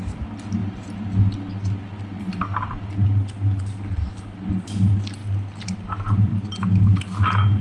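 Crunchy chewing of crisp mango slices, with scattered small clicks and crunches as the pieces are bitten and handled, over a steady low hum.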